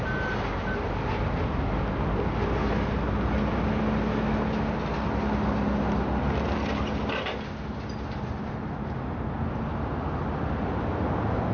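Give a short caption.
Volvo tracked excavator's diesel engine working under load, its note rising and falling as the hydraulics drive the demolition grapple, over a steady noise of crunching building debris.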